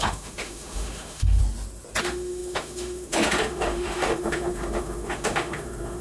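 Scattered knocks and clicks of things being handled and set down, with a heavy low thump about a second in. An electric fan is then switched on, and its motor hums steadily from about two seconds in.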